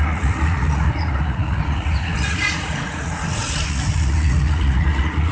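Distant Chinese-built ZCU30 diesel locomotive approaching, heard as a steady low rumble. A few faint bird chirps and a brief high tone come about two and a half seconds in.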